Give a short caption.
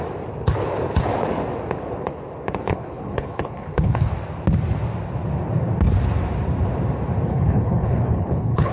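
Aerial firework shells bursting one after another, each sharp bang trailed by a long rolling echo.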